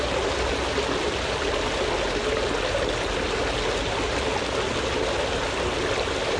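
Small waterfall on a rocky creek, with water running steadily over the rocks.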